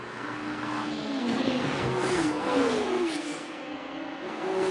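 Several racing car engines coming closer and passing at high revs, their pitch rising and falling again and again. The sound grows louder over the first couple of seconds.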